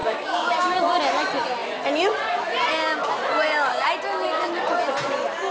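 Chatter: several young voices talking at once, with no other sound standing out.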